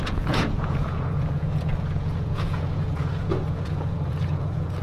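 BMW straight-six engine idling with a steady low throb, likened to a fishing boat. A few short clicks sound in the first half second as the hood is handled.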